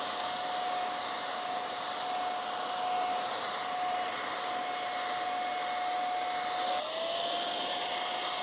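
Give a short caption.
Asian Paints TruCare handheld electric paint sprayer running as it sprays paint: a steady high motor whine over the hiss of the spray.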